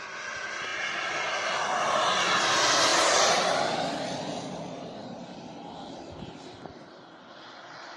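JetCat P-200SX turbine of a large RC F-100 Super Sabre scale jet passing by in flight: a turbine rush and whine that swells to its loudest about two and a half seconds in, then fades away.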